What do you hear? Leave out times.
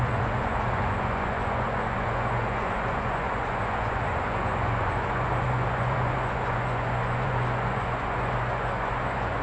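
Distant diesel locomotive engine running, a low rumble that drifts up and down in pitch.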